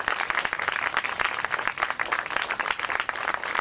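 A crowd applauding, many hands clapping steadily.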